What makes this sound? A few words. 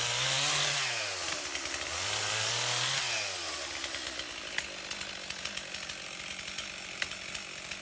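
chainsaw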